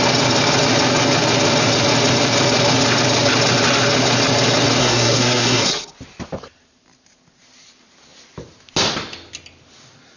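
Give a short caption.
Drill press motor running steadily while drilling a hole in steel angle iron.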